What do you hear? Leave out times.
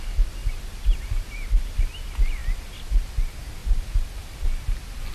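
Wind buffeting the camera microphone as a low, irregular thumping rumble.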